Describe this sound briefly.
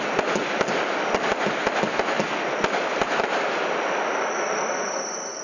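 Signature Show compound fireworks cake firing its 216 shots in a fan: rapid, continuous volleys of shots.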